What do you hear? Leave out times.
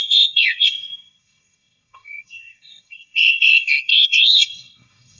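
Oriental magpie-robin singing.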